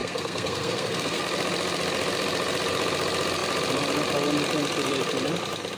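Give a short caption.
Domestic sewing machine running steadily as it stitches through layered cotton fabric.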